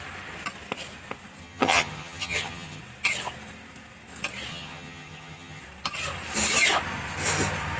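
Metal spatula scraping across a wok and turning stir-fried food, in short separate strokes and then a longer, louder run of scraping near the end.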